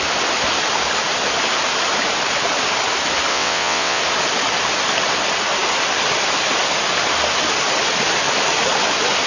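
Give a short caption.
Steady rushing of water: a rocky mountain stream tumbling over boulders below a small waterfall.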